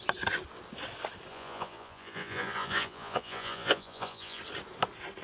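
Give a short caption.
Knife blade shaving a thin strip of wood clamped in a shaving horse: repeated short scraping strokes with sharp clicks between them.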